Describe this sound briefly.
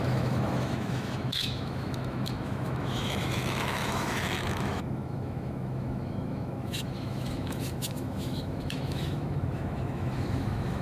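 A steel straightedge being handled on a rubber snow-plow deflector sheet lying on a concrete floor.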